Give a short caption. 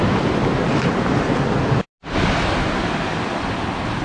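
Small river rushing through a sluice: a loud, steady hiss of flowing water. Wind buffets the microphone in occasional low thumps.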